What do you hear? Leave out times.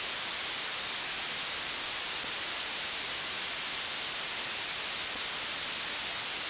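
Loud, steady static hiss like white noise, unchanging throughout, with nothing else heard through it.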